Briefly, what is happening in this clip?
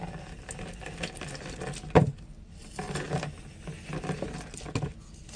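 Glitter-coated dry floral foam being crushed and crumbled by hand: irregular crunching and crackling with sharp snaps.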